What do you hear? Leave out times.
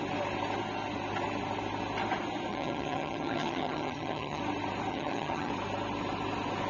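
Diesel engines of a Massey Ferguson 241 DI tractor and a JCB 3DX backhoe loader running steadily.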